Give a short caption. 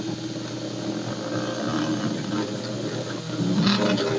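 Salvaged printer and copier unipolar stepper motors of a home-built desktop CNC running as the machine drives a pencil along an outline: a steady mechanical buzz with a humming tone and fine rapid stepping.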